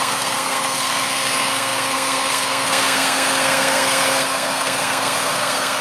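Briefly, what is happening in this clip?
John Deere C670i HillMaster combine harvester running steadily under load while cutting and threshing wheat, a constant engine and machinery drone with several held tones. It gets a little louder as the machine comes closer.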